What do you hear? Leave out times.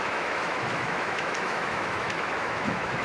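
Steady heavy rain falling on banana plants and trees.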